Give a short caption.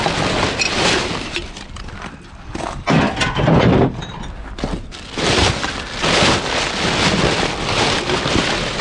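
Gloved hands rummaging through plastic garbage bags in a wheelie bin: bin liners rustling and crackling as rubbish is shifted, with occasional knocks of items such as bottles and cans being moved.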